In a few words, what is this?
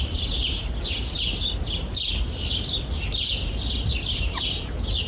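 bird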